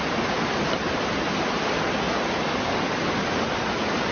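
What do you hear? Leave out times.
Small waterfall pouring over rocks into a pool.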